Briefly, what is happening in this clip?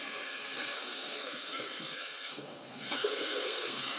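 Tap water running steadily into a basin and splashing over hands and hedgehogs held under the stream.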